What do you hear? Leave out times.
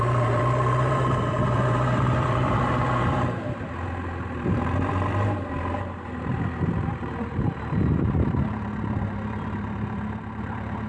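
Remote-control toy JCB backhoe loader running, with an engine-idle hum that is loud and steady.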